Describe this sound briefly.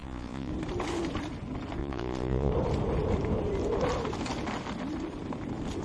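Mountain bike riding fast down a rough dirt singletrack, with wind rushing over the helmet microphone and the bike rattling over bumps.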